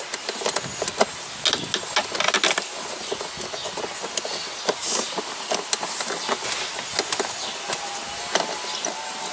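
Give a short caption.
Scattered small clicks and taps of plastic pillar-trim caps being prised out and screws being removed inside a 2003 Toyota 4Runner.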